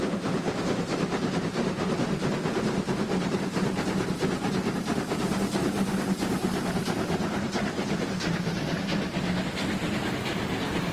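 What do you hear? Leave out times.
Battery-powered toy trains running on plastic track: a steady electric-motor whirr with rapid clicking of the wheels over the track.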